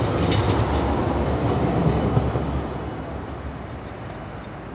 Poznan, downtown, Roosevelt street - in front of construction site
recorded at a tram stop, next to a big construction site of a new tram station. various sounds of construction workers moving and dropping building materials, shouting commands at each other. lots of traffic, trams passing in front of the mics, people going in all directions.
Poznan, Poland, March 2014